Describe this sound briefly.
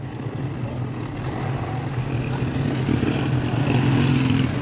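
Motor vehicle running.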